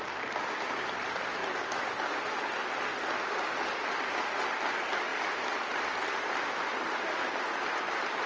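A large audience applauding steadily, many hands clapping together in a dense, even patter.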